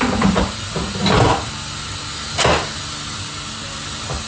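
Two sharp plastic clicks a little over a second apart, after a few lighter knocks, as a Crockpot Express pressure cooker's lid is handled and set to its closed, locked position.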